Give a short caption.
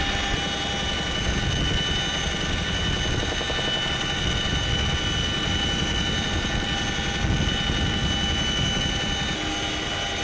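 Boeing CH-47 Chinook in flight, heard from inside the cabin: the steady din of its twin turboshaft engines and tandem rotors, with several high, steady whines over it.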